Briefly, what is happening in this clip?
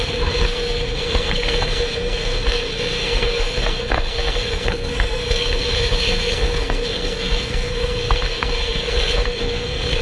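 A motorcycle riding at a steady cruise: its engine running with a steady hum, under the rush of wind and road noise on the bike-mounted microphone.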